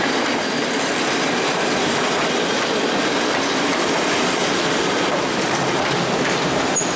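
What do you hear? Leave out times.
Passenger coaches of a heritage train rolling past over the track.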